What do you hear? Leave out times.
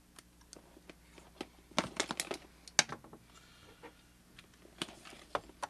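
Wire cutters snipping through turntable signal and ground cables, with small handling clicks and rustles of the wires against the plastic base.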